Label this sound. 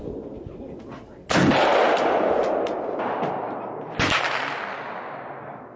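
rifle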